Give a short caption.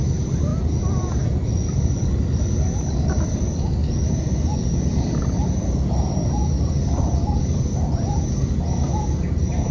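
Outdoor ambience.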